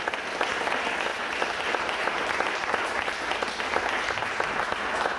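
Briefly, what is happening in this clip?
An audience applauding, a steady, dense clapping of many hands.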